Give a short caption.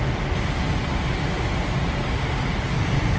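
Steady low rumble of a running vehicle, with street noise and no distinct knocks or rhythm.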